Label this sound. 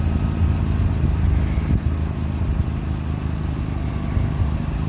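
vehicle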